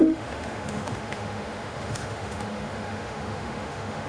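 Scattered soft keystrokes on an Apple laptop's keyboard, over a steady hum of room noise.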